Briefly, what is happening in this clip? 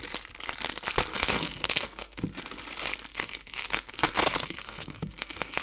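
Foil trading-card pack wrappers crinkling and tearing as hands handle and open packs, with irregular crackles and clicks.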